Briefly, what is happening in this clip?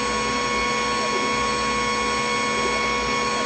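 Glowforge Plus laser cutter running a cut: a steady whir from its fans, with faint short whines from the motors as the laser head moves.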